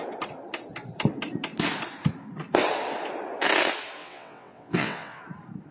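Consumer-grade aerial firework repeater cake firing. It gives a quick run of sharp pops and reports, then four louder bangs about a second apart as the shells burst overhead.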